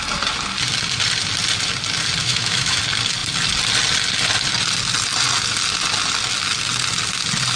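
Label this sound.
frying food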